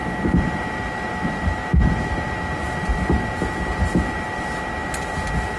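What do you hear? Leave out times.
Distant fireworks: aerial shells bursting as dull low thuds, about five of them.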